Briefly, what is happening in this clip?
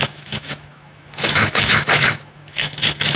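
Stone pestle (ulekan) crushing and grinding garlic, chilies and spices in a black stone mortar (cobek).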